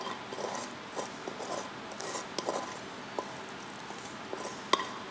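A spatula scraping fried potatoes and onions out of a metal pan into a glass bowl: light scrapes and scattered small clicks, with a sharper tap about five seconds in.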